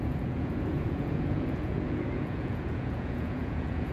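Steady low rumble of city traffic, with the call to prayer (azan) from mosque loudspeakers faint and distant over it.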